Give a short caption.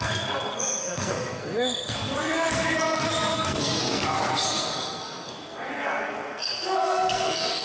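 A basketball bouncing on a gym floor during play, with players' shouts, all echoing in a large hall.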